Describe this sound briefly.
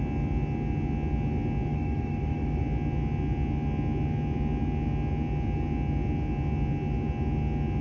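Airbus A321 jet engines heard from inside the cabin in flight: a loud, steady roar of engine and air noise with a few steady humming and whining tones, unchanging throughout.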